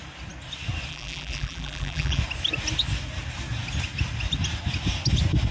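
Wind buffeting the microphone in uneven low gusts, strongest about five seconds in, with small birds chirping faintly in short high notes.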